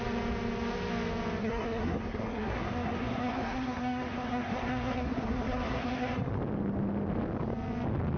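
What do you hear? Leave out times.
DJI Phantom 1 quadcopter's motors and propellers humming at a steady, slightly wavering pitch, picked up by its onboard camera with wind on the microphone.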